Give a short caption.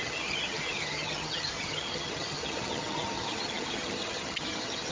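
Songbirds singing faintly over quiet open-country ambience: a steady scatter of short high chirps.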